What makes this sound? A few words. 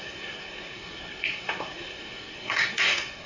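fork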